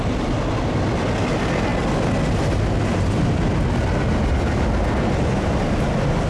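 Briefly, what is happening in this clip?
Double-stack intermodal container train rolling past: a steady rumble and clatter of steel wheels on rail from the passing container cars, with faint wheel squeals now and then.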